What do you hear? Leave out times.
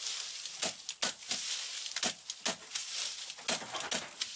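Machete chopping bundles of fresh grass against a wooden block on the floor.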